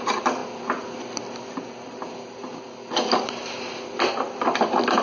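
Light, scattered clicks and ticks of a Phillips screwdriver turning a screw out of a side marker lens, sparse at first and busier in the last two seconds.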